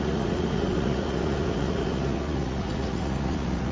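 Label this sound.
excavator engine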